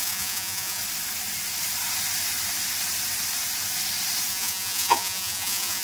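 Marinated chicken pieces sizzling in hot melted butter in a frying pan, a steady hiss, with a single light knock about five seconds in.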